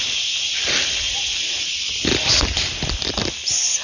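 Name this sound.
footsteps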